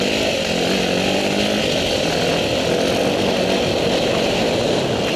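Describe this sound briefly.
Dirt bike engine running, its pitch rising and falling again and again as the throttle is opened and closed, heard from a helmet-mounted camera.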